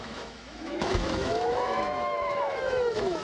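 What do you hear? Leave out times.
A roughly 20-ton, multi-block ice sculpture collapsing.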